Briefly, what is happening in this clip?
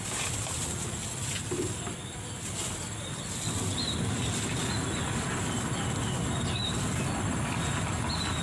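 Outdoor background noise while fishing a concrete drain.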